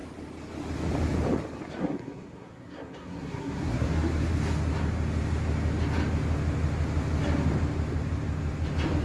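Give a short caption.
Wind buffeting the microphone in swelling gusts over the rush of the sea, with a low steady drone underneath.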